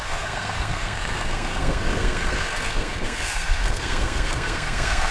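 Ram 2500's Cummins inline-six turbodiesel idling with a steady low hum.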